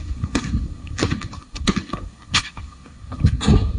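Basketball dribbled on a concrete driveway: five sharp bounces, evenly spaced about two-thirds of a second apart, then a few quieter knocks near the end.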